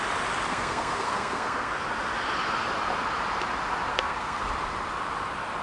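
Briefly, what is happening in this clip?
Steady city street traffic noise: a continuous, even rush of passing road vehicles.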